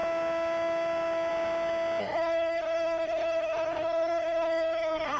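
A horn, most likely a fan's air horn, blown and held on one steady note for about six seconds. Its pitch sags as it cuts off near the end.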